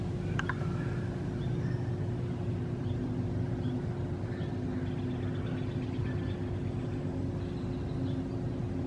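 Steady low hum of a distant engine carrying over the water, holding a constant pitch. Faint short bird chirps come and go over it, with one sharper call about half a second in.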